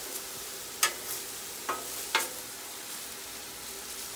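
Shredded steak sizzling steadily on a Blackstone flat-top griddle while a metal spatula scrapes and knocks against the steel plate four times in the first two and a half seconds, shaping the meat into a square.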